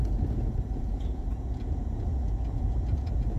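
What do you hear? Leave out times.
Vehicle driving along, a steady low rumble of engine and road noise, with a few faint clicks scattered through it.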